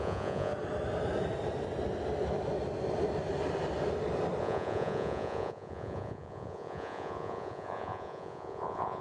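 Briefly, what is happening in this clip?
Oslo Metro MX3000 train at a station platform pulling away: its electric drive whines and rises in pitch as it speeds up, and the running noise grows louder.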